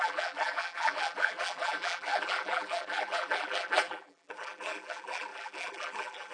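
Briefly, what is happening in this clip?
Hand saw cutting thin wooden dowels in quick back-and-forth strokes, in two runs.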